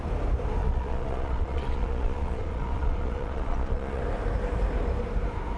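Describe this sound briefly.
Steady riding noise from a mountain bike rolling on asphalt: wind rushing over the handlebar camera's microphone together with the hum of the tyres on the road.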